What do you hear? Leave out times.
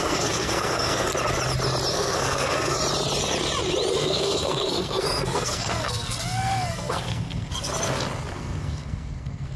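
1/18-scale LaTrax Teton electric RC monster truck driving hard over loose dirt on only two wheels: motor whine rising and falling with the throttle over the crunch and scrabble of dirt and gravel.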